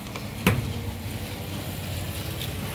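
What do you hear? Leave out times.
Small vertical sachet-packing machine running.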